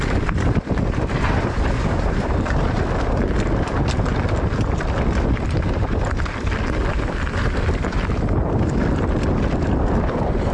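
Wind rushing over the camera's microphone as a mountain bike rides downhill at speed, with tyre noise on dirt and frequent small knocks and rattles from the bike.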